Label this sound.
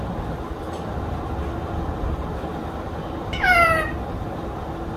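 parrot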